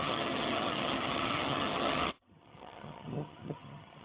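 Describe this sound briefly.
Airbus A330-200 jet engines running at taxi power as the airliner rolls past close by: a loud, steady jet whine with held tones, one sagging slightly in pitch.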